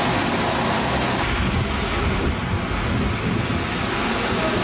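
Wind rushing on the microphone over the noise of street traffic below, with a change in the noise about one and a half seconds in.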